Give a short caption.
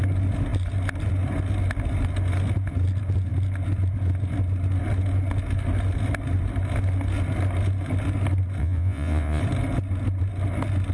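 Loud, steady low rumble of wind and road vibration picked up by a seat-post-mounted GoPro Hero 2 in its housing as a bicycle rolls along a paved path.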